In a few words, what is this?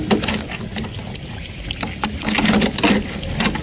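clicking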